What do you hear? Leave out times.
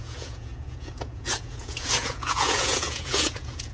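Tape and plastic wrapping being cut and torn open around a rolled canvas.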